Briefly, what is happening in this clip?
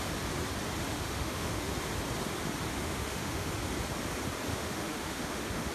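Mountain river rushing through rapids, white water churning over and between boulders: a loud, steady rush of water.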